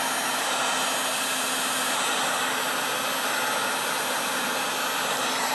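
Wagner electric heat gun blowing steadily on its 1000-degree setting: an even rush of air with a faint hum, aimed at the edge of an iPhone 4 to soften the digitizer glue. A single click near the end.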